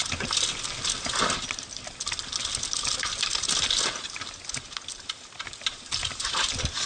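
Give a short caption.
Mountain bike riding fast down a dirt and gravel trail: tyres crunching and hissing over loose ground, the bike rattling.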